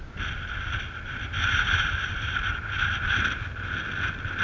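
Wind and rolling noise on an action camera as a mountain bike moves along a rocky ridge top in a strong wind: a steady rushing hiss that swells about one and a half seconds in.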